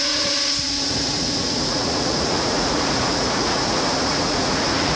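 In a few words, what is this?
model airplane motor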